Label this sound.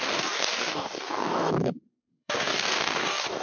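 children's chorus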